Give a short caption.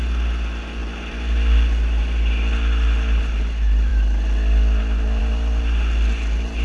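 KTM 250 EXC two-stroke dirt bike engine running under way, its note rising and falling with the throttle.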